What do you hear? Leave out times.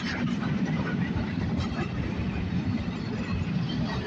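Freight train wagons running past at speed close by: a steady rumble and clatter of wheels on the rails.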